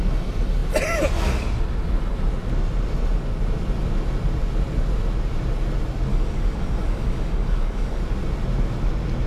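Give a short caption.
A car driving on a wet highway in rain, heard from inside the cabin: a steady low road and engine rumble with the hiss of wet tyres.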